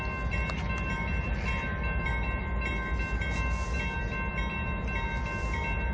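Grade-crossing warning bell ringing steadily over the low rumble of an approaching diesel freight locomotive.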